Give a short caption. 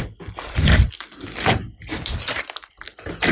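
Thick clay-mixed slime being kneaded and pressed by hand against a tabletop.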